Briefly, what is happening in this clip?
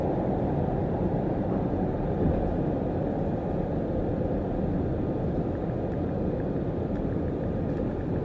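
Interior running sound of a field-chopper-controlled Keio 6000 series electric train, heard inside a driving trailer car: a steady rumble of wheels on rail that slowly grows quieter.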